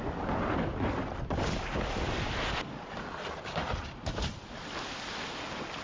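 Rushing river water and wind buffeting the camera microphone. A few sharp knocks and a splash come as a yellow plastic whitewater kayak seal-launches off a granite boulder into the river.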